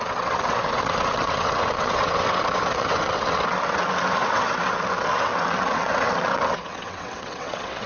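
Battery-powered vibrating bed of a Hasbro Bed Bugs toy game buzzing steadily, shaking the plastic bug pieces so they bounce about. The buzz drops away suddenly about six seconds in.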